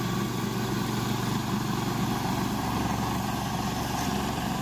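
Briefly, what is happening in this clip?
Walk-behind brush mower's small gas engine running steadily under load as it cuts through tall, overgrown grass and weeds.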